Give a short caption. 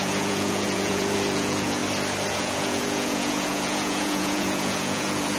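Running machinery of an HDPE dimpled-membrane extrusion line.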